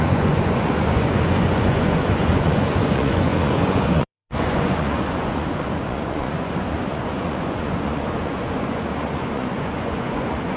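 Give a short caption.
Greer Spring's outflow rushing and churning over rocks in white-water rapids, a loud, steady rush of water.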